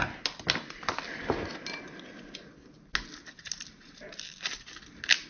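Dried chili pods crackling and crinkling as hands tear them open and pull out the seeds: a string of irregular dry crackles with a few sharper snaps.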